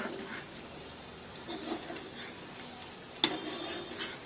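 Chicken 65 gravy simmering and sizzling in a frying pan as it thickens with added cornflour water, stirred with a spoon. A sharp clink of the spoon against the pan about three and a half seconds in.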